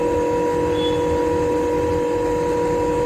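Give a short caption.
A steady background hum.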